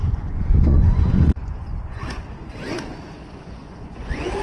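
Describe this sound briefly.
Traxxas X-Maxx electric RC monster truck driving off, its brushless motor whining in repeated rising pitch sweeps as it accelerates.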